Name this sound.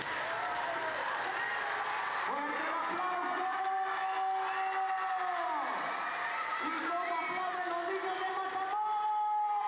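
crowd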